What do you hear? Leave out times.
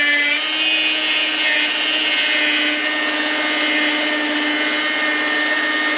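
Benchtop mini lathe running with a steady whine while polishing compound is worked onto a spinning titanium ring. The whine shifts in pitch a few times.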